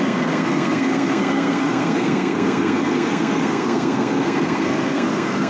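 Fire department aerial ladder truck's engine running steadily to drive the ladder's hydraulics, with a thin high tone held steady over it.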